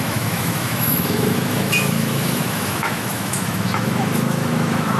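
Street stall ambience: a steady low rumble with about three sharp metallic clinks, like utensils against metal.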